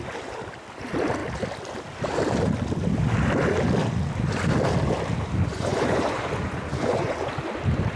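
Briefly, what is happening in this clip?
Wind gusting and buffeting the microphone, with small wind-driven waves lapping on the lake.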